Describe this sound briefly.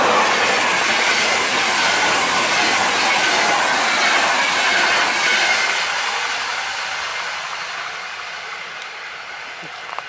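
Express passenger train of coaches passing at speed, a loud rush of wheels on rail that slowly fades as it pulls away.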